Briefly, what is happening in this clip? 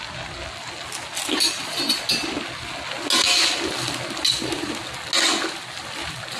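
Stir-fried mung bean sprouts, tofu and pork cracklings sizzling in a hot metal wok, a steady crackling hiss.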